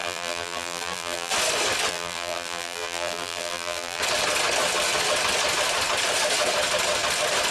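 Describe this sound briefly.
The Anderson engine running steadily and driving a rock crusher, with a rapid, even knocking beat.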